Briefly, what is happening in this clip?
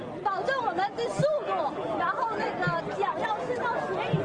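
Several people talking at once, overlapping voices throughout with a woman's voice among them.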